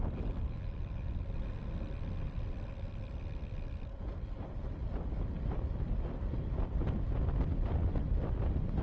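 Wind buffeting the microphone of a bike-mounted camera on a moving bicycle, a loud steady rumble with road noise underneath. A faint steady high tone runs through the first half, stopping about four seconds in.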